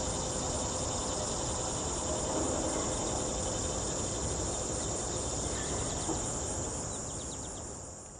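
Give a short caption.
A steady chorus of crickets trilling in one continuous high band.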